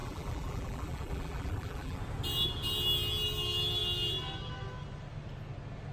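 Steady city street traffic rumble, with a vehicle horn sounding for about two seconds midway. The traffic noise grows quieter near the end.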